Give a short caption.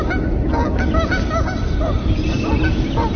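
Geese honking repeatedly, many short calls overlapping.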